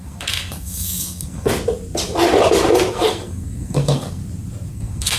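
Stacks of tarot cards being handled and slid across a wooden tabletop: a few faint scrapes and rustles, the loudest about two to three seconds in.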